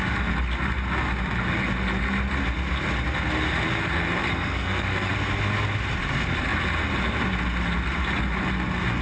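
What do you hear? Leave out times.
Street stock race car engine running hard, heard from inside the car, its pitch rising and falling over and over as the car accelerates and lifts around the oval.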